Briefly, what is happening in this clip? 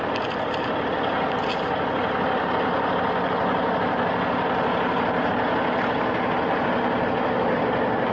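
Caterpillar 826C landfill compactor's diesel engine idling steadily.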